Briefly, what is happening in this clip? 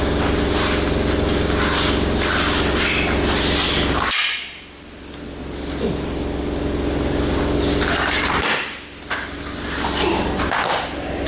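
A few sharp thuds of a jujutsu partner being taken down and thrown onto the mat, over a steady low background hum. The hum drops away briefly after the first two thuds.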